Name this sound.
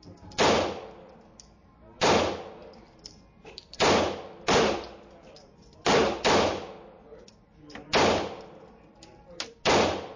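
pistol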